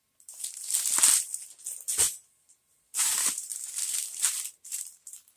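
Clear plastic packaging crinkling and rustling in two spells as bagged items are handled, with a light knock about two seconds in.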